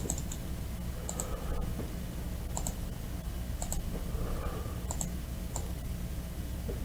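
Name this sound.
computer mouse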